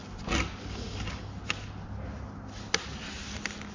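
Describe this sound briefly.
Handling noise from gluing casing corners: scattered sharp clicks and small knocks of trim pieces and plastic glue bottles on a concrete floor, with a few short hissy scrapes, over a low steady hum.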